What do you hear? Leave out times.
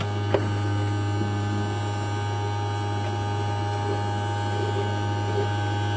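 Battery-powered Bosch toy vacuum cleaner's small electric motor running with a steady hum while its handle nozzle sucks up polystyrene beads; a few faint clicks.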